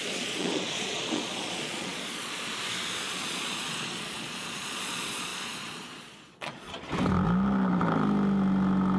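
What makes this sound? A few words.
car engine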